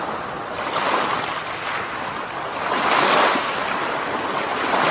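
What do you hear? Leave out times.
Small surf waves washing onto a flat sandy beach.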